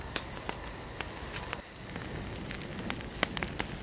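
Campfire of sticks and logs burning, crackling with irregular sharp pops.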